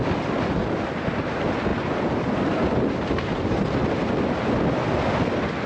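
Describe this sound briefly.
Loud, steady wind rushing over the microphone of a camera on a mountain bike speeding down a dirt forest trail, with tyre and trail rumble mixed in.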